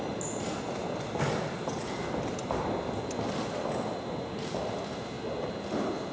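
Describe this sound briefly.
Murmur of many voices in a large room, with scattered clicks of camera shutters from photographers shooting a posed face-off.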